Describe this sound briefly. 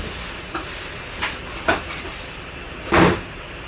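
A scattered series of light knocks and clicks, about half a dozen.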